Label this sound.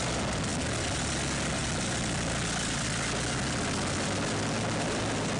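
aircraft engine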